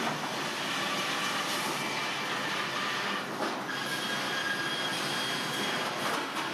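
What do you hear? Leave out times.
Sawmill machinery running: chain and belt lumber conveyors and processing machines make a continuous loud clattering din.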